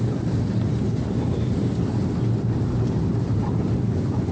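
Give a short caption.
Escalator running: a steady low mechanical hum and rumble with a few light clicks.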